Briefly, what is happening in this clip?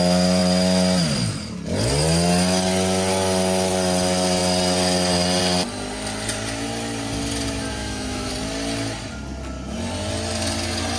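Petrol pole hedge trimmer engine running at high revs.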